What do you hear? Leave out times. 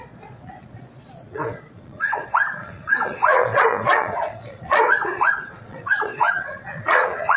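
Dogs in shelter kennels barking.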